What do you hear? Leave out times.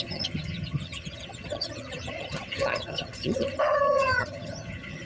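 Chickens calling in the yard.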